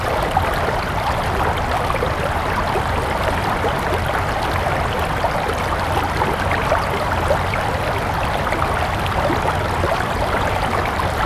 溪底田, 台東縣太麻里鄉 - Beside the river
stream, Beside the river, Bird call
Zoom H2n MS+XY